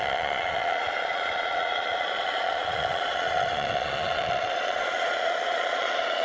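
Steady whirring whine of a radio-controlled Hidromek 640WL model wheel loader's electric drive and hydraulics as it drives with a raised, loaded bucket.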